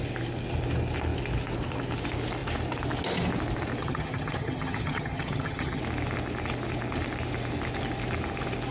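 Grated raw mango and sugar simmering in a pan, bubbling steadily with small pops. A single sharp knock sounds about three seconds in.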